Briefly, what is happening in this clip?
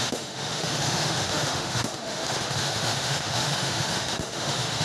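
Fireworks going off.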